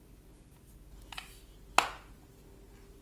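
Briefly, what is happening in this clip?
Samsung Galaxy Buds plastic charging cases handled on a table.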